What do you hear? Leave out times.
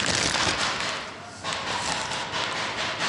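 Plastic mailer bag and packaging crinkling and rustling in irregular bursts as they are handled.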